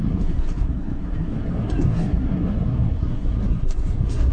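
In-cab sound of a Volvo FM 500 truck's 13-litre inline-six diesel pulling at about 1,100 rpm, a steady low drone mixed with road noise.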